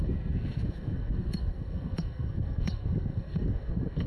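A metal hand tool clinking sharply four times, about 0.7 s apart, while dirt is dug out for a trap set, over a steady rumble of wind on the microphone.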